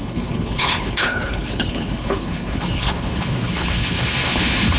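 Beef tri-tip sizzling as it sears on a hot charcoal grill grate, the sizzle building from about three seconds in. About a second in there are two sharp clinks, the second ringing briefly like metal.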